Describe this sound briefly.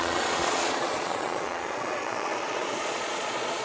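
Handheld gas torch burning with a steady hissing rush of flame, played over carved wood to scorch and darken painted letters.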